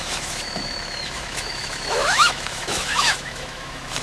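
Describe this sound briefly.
A large fabric duffel bag being handled: rustling cloth and straps.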